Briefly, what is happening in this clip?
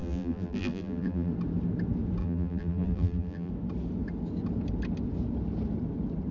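Steady low rumble of a car on the move, heard from inside the cabin.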